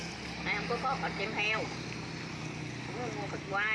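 A motor vehicle engine's steady low hum, fading after about halfway, under faint chatter of people talking, with a voice rising just before the end.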